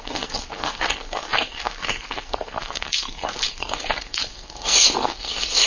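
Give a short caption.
Biting and chewing of pan-fried buns with crisp browned bottoms: irregular crunchy bites and wet chewing.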